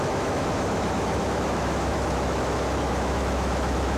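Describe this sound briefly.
Ship's engine-room machinery running: a loud, steady mechanical drone with a deep low hum and a few steady tones.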